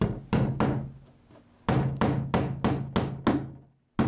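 Hammer driving a wiring staple over Romex cable into a plywood backboard. About a dozen sharp strikes come in three runs: three quick ones, a steady run of about seven, then two more after a short pause.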